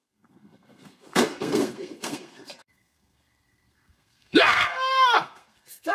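A few knocks or bangs with some shuffling in the first half. Near the end comes a loud, high-pitched human scream whose pitch rises and falls, the kind of shriek a scare prank draws.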